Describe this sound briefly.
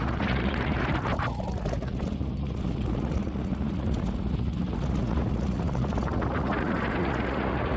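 Wind buffeting the camera microphone over the rumble of mountain bike tyres on a gravel and dirt track, with the bike rattling over loose stones.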